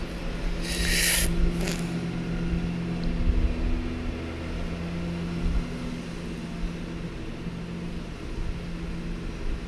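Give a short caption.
A steady low machine hum, such as a fan or appliance motor in the room, with a few short clicks or taps.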